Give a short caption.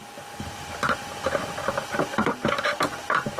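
Irregular knocks and clinks of steel square tubing and hand tools being handled while fitting frame tubes, some sharp and loud, over a steady faint hum.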